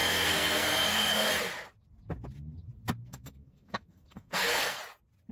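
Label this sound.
jigsaw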